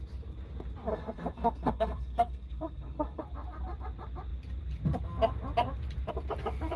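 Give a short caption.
Brown laying hens clucking while they peck at cooked azuki beans spread on straw, with clusters of sharp pecking clicks.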